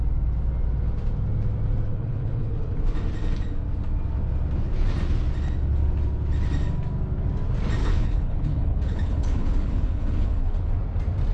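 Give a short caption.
Cabin noise of a Scania Fencer F1 bus on the move: a loud low rumble.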